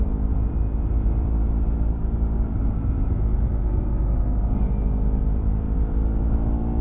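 Kawasaki Ninja motorcycle's carbureted engine running under way, its note climbing slowly as the bike gathers speed, with a brief dip about two and a half seconds in. Heavy wind rushing over the helmet-mounted microphone.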